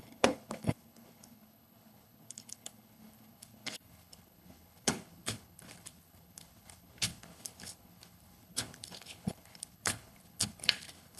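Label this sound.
slime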